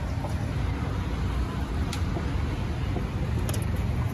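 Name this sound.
traffic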